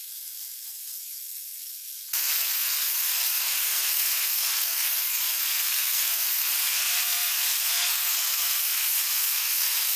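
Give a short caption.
Angle grinder with an abrasive disc grinding rusted iron: a hissing grind over a steady motor whine.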